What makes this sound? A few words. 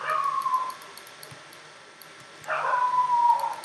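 dog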